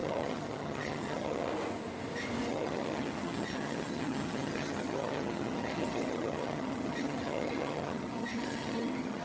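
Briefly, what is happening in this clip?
BNSF intermodal freight train rolling past at track speed: a steady, loud rumble of wheels on rail with a regular clicking of wheels as the cars go by.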